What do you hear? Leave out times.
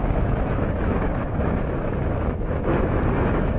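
Loud, steady rush and buffeting of air over the microphone of a keychain camera riding on a Radian powered glider in flight.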